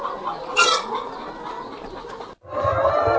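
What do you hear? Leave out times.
A flock of laying hens clucking.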